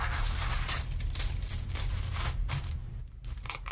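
Tissue paper rustling and crinkling under hands sliding a tissue-wrapped package across it, in irregular short crackles over a steady low hum.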